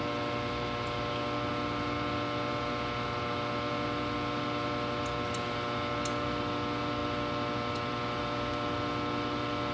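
Steady electrical hum made of several constant tones over a low hiss, with a few faint ticks.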